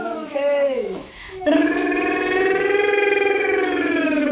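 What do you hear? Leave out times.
A tied pig squealing in long drawn-out screams.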